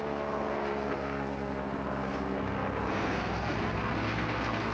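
Propeller aircraft engine running steadily, its sound growing louder and rougher about two and a half seconds in.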